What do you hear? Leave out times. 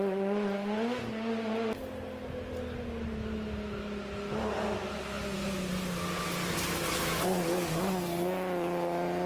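Rally car engines at full stage pace, revving hard. The engine pitch climbs, drops sharply at each gear change and falls away as the cars brake and pass, several times over.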